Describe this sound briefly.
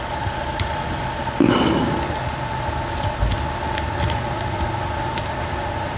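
Small metallic clicks and scrapes of a lock pick and tension wrench working the keyway of an American 2500 six-pin puck padlock during picking.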